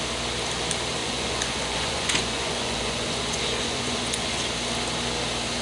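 Eating sounds: a few short, sharp clicks and smacks as barbecue chicken wings are bitten and chewed, over a steady background hiss.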